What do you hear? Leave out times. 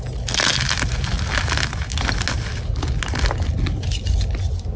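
Soft gym chalk blocks crushed and squeezed by hand: irregular sharp crunches and snaps as chunks break, with a powdery crumbling rustle in between.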